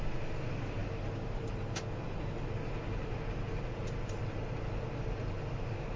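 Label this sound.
tractor engine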